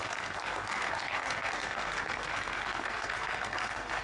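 Applause: a crowd of people clapping steadily, dense and even throughout.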